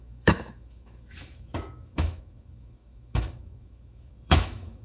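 Several sharp knocks and clunks of cookware handled on a glass-top electric stove, about a second apart; the loudest, near the end, comes as a cast iron skillet is set down on the cooktop.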